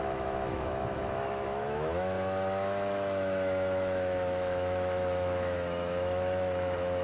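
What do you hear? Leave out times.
Mini jet boat engine running steadily.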